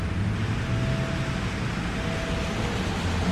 I often pass near railroad tracks and I regret not having my recorder with me, but this time, I did. There is a sense of expectative given by the sound signal of the barrier. The train is just two carriages long, so there isn't much rhythmic track noise, but...finally got it :) Recorded with Superlux S502 Stereo ORTF mic and a Zoom F8 recorder.